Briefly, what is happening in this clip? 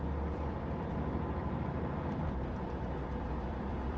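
Scania L94UB city bus heard from inside the cabin while driving, with diesel engine drone, ZF automatic drivetrain and road noise.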